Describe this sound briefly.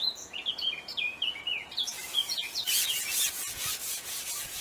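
Small birds chirping in short stepped phrases.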